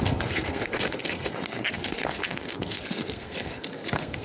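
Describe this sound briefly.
Clear plastic bag and white tissue paper crinkling and rustling as a wrapped gift is pulled out and unwrapped by hand: a continuous stream of small crackles.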